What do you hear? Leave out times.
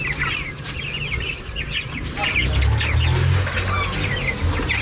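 A flock of poultry clucking, with many short high peeps all through.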